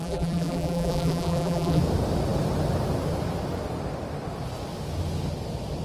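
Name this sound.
ambient noise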